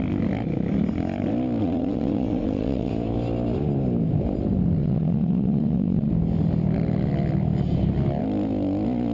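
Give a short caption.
Motocross dirt bike engine heard from the rider's helmet camera during a race, its pitch rising and falling again and again as the rider throttles up and backs off through the track's turns and jumps.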